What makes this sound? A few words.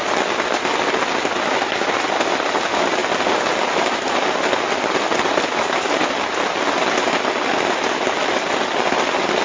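rain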